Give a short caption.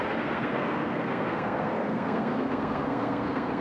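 Continuous loud din of an armoured river assault craft under way: its engine running steadily under rapid machine-gun fire as the landing area is shelled.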